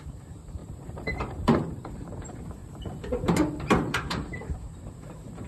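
Vehicle moving slowly across a bumpy hayfield with a load of square hay bales: a steady low rumble with sharp knocks and rattles, one loud one about one and a half seconds in and a quick cluster around three and a half seconds in.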